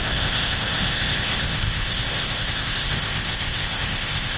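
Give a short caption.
Cessna 172SP's four-cylinder Lycoming engine and propeller running steadily in flight, heard through a camera mounted outside the airframe, with the rush of airflow over it.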